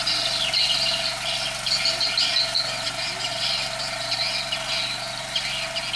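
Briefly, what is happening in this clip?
Firman FTL 620 mini tiller's small petrol engine running steadily under load as its rotary tines churn through soil.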